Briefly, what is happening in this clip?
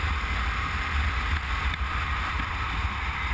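Racing go-kart engine running hard at speed, its note swelling a few times, over a low rumble of wind on the microphone.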